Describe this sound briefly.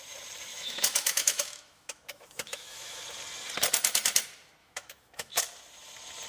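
DeWalt cordless impact wrench on its lowest setting tightening wheel nuts.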